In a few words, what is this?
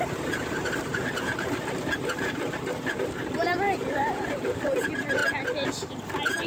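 go-kart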